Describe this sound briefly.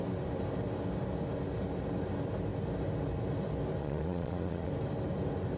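Airliner cabin noise: the jet engines and airflow make a loud, steady roar with a constant hum, heard from inside the cabin as the plane climbs out after takeoff.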